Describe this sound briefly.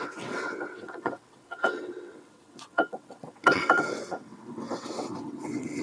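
Metal clinks, knocks and scrapes of a brake caliper and its pads being worked into place over a brake disc by hand, several of the knocks ringing briefly.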